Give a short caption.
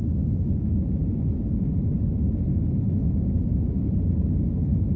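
Cabin noise of an Airbus A321 at takeoff thrust.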